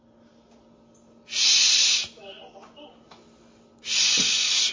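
A person hissing through clenched, bared teeth: two short hisses, each under a second long, about two and a half seconds apart.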